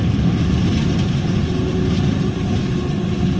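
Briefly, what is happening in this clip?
Ride inside a 1954 Hansa/Esslingen T4b tramcar: steady running noise of the car's motors and wheels on the rails.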